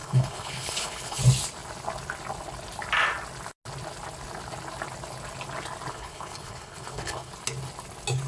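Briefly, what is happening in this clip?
Chicken and tofu in soy-sauce gravy bubbling at a low simmer in a wok, with a few short soft knocks.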